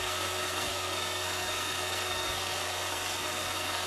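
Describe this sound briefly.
A steady whirring hum with hiss, unchanging in level.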